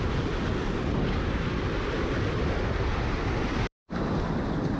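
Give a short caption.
Sea surf washing and churning between shoreline boulders, with wind buffeting the microphone.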